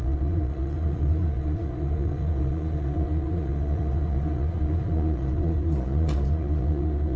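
Bombardier Traxx class 186 electric locomotive running at speed, heard from inside its cab: a steady low rumble of wheels on track under a constant electric hum from the traction drive, with a couple of faint high clicks about six seconds in.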